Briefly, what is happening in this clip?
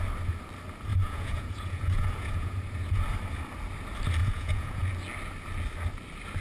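Skis sliding and scraping over snow during a downhill run, a muffled rushing with irregular low thumps from bumps in the snow.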